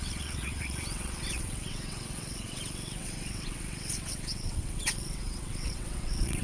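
Insects trilling steadily in a high, fast-pulsed call, with a shorter chirp repeating a few times a second below it, over a low wind rumble on the microphone. Two sharp clicks in the second half, the louder one near the end.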